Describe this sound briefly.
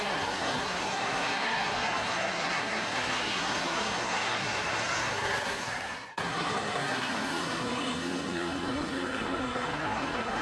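Turbofan engines of a three-engined Dassault Falcon business jet running at idle while it taxis, a steady even jet noise.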